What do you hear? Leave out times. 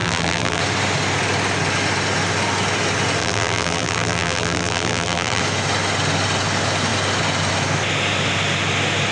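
Borewell drilling rig running.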